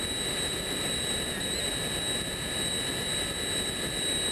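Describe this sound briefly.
Honda VFR 800's V4 engine running at a steady road speed, heard from low beside the front wheel. Heavy wind and road rush covers a steady whine that holds nearly the same pitch throughout.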